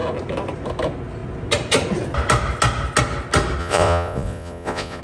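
A red mallet knocks the last four-link suspension link into its mount under the truck. There are seven sharp strikes about a third of a second apart, each with a short metallic ring, then two lighter taps near the end.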